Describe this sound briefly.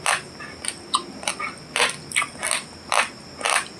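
Uncooked Daawat Pulav basmati rice being chewed close to the microphone.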